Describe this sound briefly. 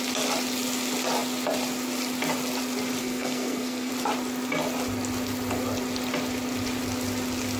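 Onion, capsicum, tomato and chilli sizzling in oil in a non-stick wok while being stir-fried, with irregular scrapes and taps of the spatula against the pan.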